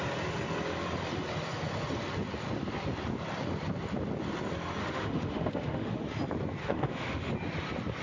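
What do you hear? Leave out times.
Steady road and wind noise of a motorcycle ride through city traffic, with a low rumble of engines.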